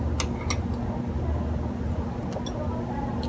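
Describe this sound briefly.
Metal chopsticks tapping against a plate of noodles, a handful of light, sharp clicks scattered through.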